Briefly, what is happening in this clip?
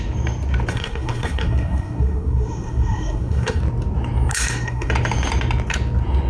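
Hand caulking gun clicking as its trigger is squeezed to push construction adhesive onto the back of a ceramic tile.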